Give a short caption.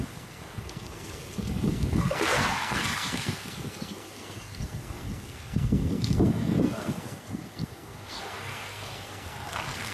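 Wind buffeting the microphone in uneven gusts, with a few hissing swells of air.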